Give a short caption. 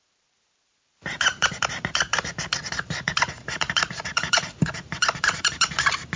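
Marker writing on a whiteboard.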